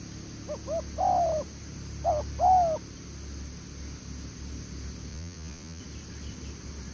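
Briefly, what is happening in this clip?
Spotted dove cooing.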